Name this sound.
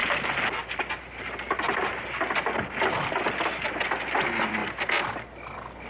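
cricket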